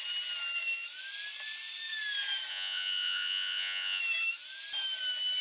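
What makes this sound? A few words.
power tool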